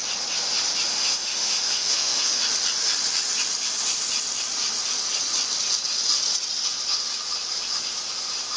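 Toy electric trains running on metal three-rail track: a loud, steady high whine and hiss of motors and wheels on the rails, with a rapid rhythmic clicking.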